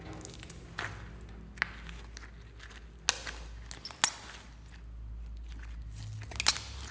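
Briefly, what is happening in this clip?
Clear glitter slime squeezed and kneaded by hand, giving irregular sticky crackles and pops.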